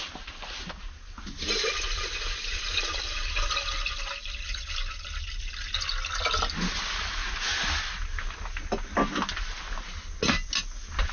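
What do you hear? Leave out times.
A few knocks and clicks of handling at the stove.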